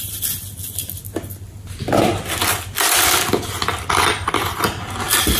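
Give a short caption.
Irregular clattering and rattling as small plastic containers of glitter and sequins are shaken and tipped over a glass dish of slime, with sharp clicks as containers are handled and set down on a hard table.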